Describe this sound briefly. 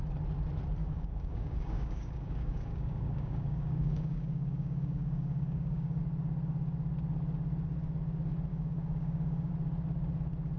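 Older car's engine running steadily under way, with tyre and wind noise; the engine note shifts slightly a couple of times as the speed changes.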